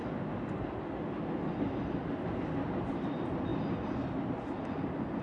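Freight train's cars rolling across a railroad bridge: a steady rumble of wheels on rails.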